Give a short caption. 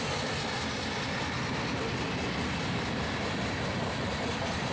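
Coal gondolas of a freight train rolling past, a steady rumble and rattle of steel wheels on rail.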